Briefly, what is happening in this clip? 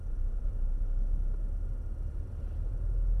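Steady low rumble of a car driving, heard from inside its cabin.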